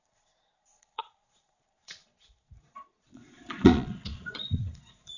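Close handling noise on the camera's microphone: scattered clicks, then muffled rubbing and knocking that is loudest about three and a half seconds in, with a few short squeaky tones, as the camera is held up against a mouth.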